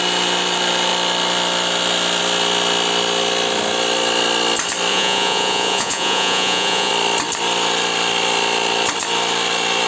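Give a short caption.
Parkside cordless battery compressor running steadily, pumping up toward its 6-bar set pressure.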